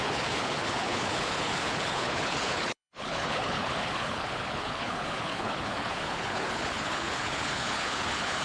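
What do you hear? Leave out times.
Steady rush of falling water from the Ginga and Ryusei waterfalls, in three stretches joined by two abrupt cuts.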